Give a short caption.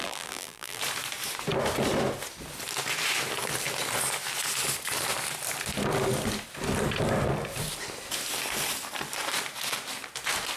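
A plastic oilcloth tablecloth being unfolded, shaken out and spread over a table, crinkling and rustling.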